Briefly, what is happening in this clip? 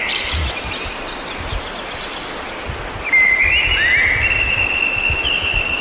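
Several forest birds singing.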